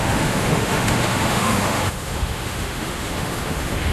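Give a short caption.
Heavy rain falling on a street: a steady hiss with low rumbling swells.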